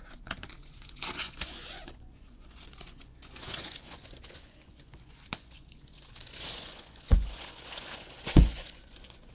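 Clear plastic wrapping on a bolt of quilting fabric crinkling and tearing as it is pulled off, in several bursts with small clicks. Two dull thumps come a little over a second apart near the end, the second the loudest.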